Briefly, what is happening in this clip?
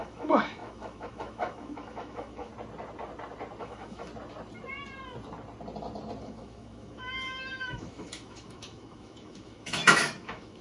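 Domestic tabby cat meowing several times, short calls that rise and fall in pitch: begging for food while a can is about to be opened. A few sharp knocks sound in between.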